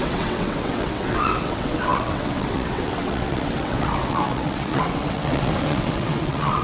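Waterfall rushing water: a steady, even roar of falling water.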